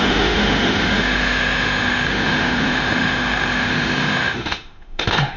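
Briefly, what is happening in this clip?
Cordless DeWalt driver running a self-tapping screw into a plywood seat base.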